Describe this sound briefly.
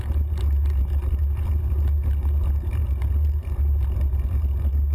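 Mountain bike riding fast over a dirt trail, heard through a camera mounted on its handlebar: a steady low rumble of rolling and vibration, with a few sharp knocks from bumps.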